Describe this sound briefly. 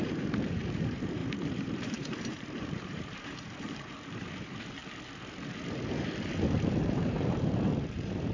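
GT Avalanche 29er mountain bike being ridden on a dirt trail: a low rumbling ride noise from the tyres and bike that swells and eases several times.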